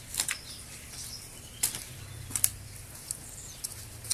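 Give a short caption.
Hoe blade scraping and knocking through soft, moist manure as the bed is shaped, in irregular short strokes.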